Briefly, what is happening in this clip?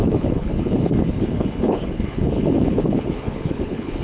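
Wind buffeting the microphone of a bicycle being ridden along a road, a rough, fluttering rumble.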